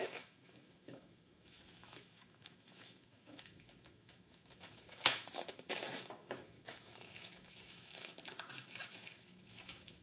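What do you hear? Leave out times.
Clear plastic shrink-wrap being slit and torn off a large hardcover book, crinkling and tearing in several separate bursts with quieter pauses between.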